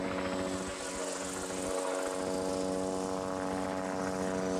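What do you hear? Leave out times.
Ikarus Eco 8 electric RC model helicopter flying.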